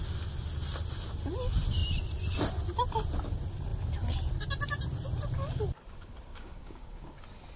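Nigerian dwarf goat kids bleating a few short times as they are handled, over a low rumble that cuts off abruptly about two-thirds of the way through.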